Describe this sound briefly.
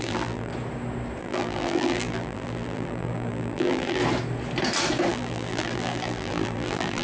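A knife slitting the packing tape and cardboard of a shipping box, in short scratchy strokes with pauses between them.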